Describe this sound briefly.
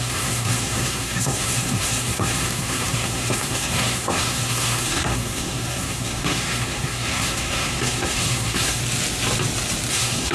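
Fried rice sizzling in a nonstick frying pan on an induction hob, stirred with a wooden spatula that knocks and scrapes against the pan.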